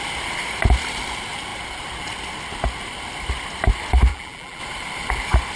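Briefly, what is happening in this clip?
Whitewater rushing around a kayak running a river rapid, with frequent sharp splashes and knocks.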